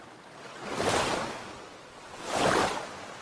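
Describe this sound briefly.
Ocean waves crashing.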